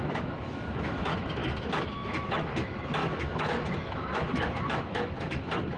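Quay crane machinery running, heard from inside the operator's cab: a steady rumble with irregular clicks and knocks, two or three a second, as the spreader holds a container.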